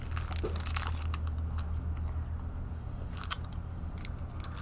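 Close-up chewing and biting on a chocolate-and-caramel candy bar, with scattered crunchy clicks, busiest in the first second and again past the middle, over a steady low hum.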